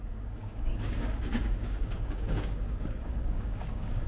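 Bird calls: a few short ones about one and a half and two and a half seconds in, over a steady low hum.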